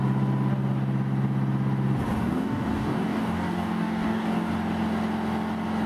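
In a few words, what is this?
concrete saw engine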